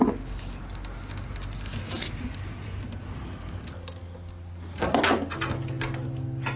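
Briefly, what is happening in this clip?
Knocks and clatter of a pair of skis being handled and lifted out against an old car, in several separate bursts.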